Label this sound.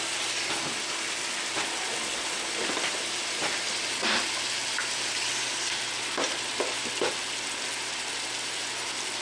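simmering sauce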